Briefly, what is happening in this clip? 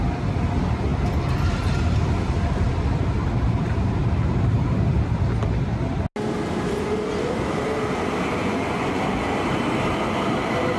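HTM BN GTL8 tram in the station, with a steady rumble of motors and wheels on the rails.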